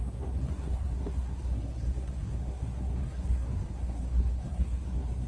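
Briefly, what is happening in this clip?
Outdoor ambience: a steady low rumble on the microphone.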